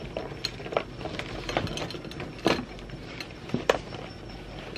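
Handling noise as a cloth tote bag is packed: irregular clicks, knocks and rustles as objects, among them a charger and its cord, go into the bag, with the loudest knocks a little under three and four seconds in.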